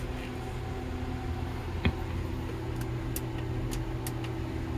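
Steady low hum of room noise, with a few faint ticks and one sharper click about two seconds in.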